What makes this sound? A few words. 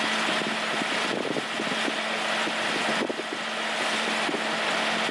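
barge engine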